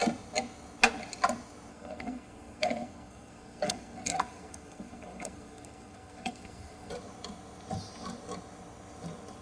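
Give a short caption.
Irregular metallic clicks and taps of hand tools on brass valve fittings as the pipe connections are tightened.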